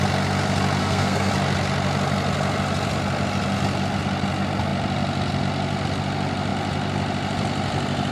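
Vintage Ford N-series tractor's four-cylinder engine running steadily at low speed as the tractor moves off slowly, its level even throughout.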